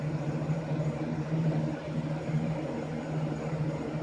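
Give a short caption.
A steady low mechanical hum, even throughout with no rhythm.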